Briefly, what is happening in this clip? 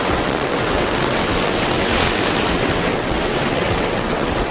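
Steady rush of surf washing against jetty rocks, mixed with wind on the microphone.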